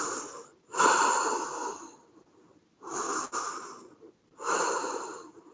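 A woman breathing audibly while holding a deep rounded forward fold: four breath sounds of about a second each, with short pauses between them.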